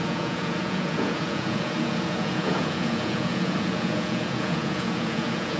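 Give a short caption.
Restaurant kitchen ambience: a steady mechanical hum, such as a ventilation fan, with a handful of sharp knocks and clinks of utensils and dishes scattered through.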